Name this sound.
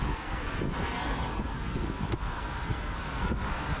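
traffic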